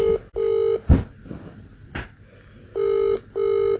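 Phone call's ringback tone heard through the handset's speaker: a British-style double ring, two short beeps, a pause of about two seconds, then two more. Two soft knocks fall in the pause.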